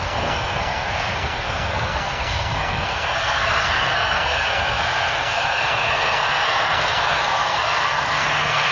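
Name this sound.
jet engine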